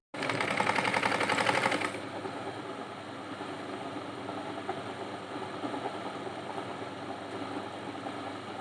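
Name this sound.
sewing machine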